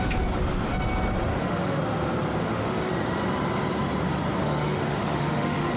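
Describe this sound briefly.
Steady mechanical rumble of container-port machinery such as ship-to-shore cranes.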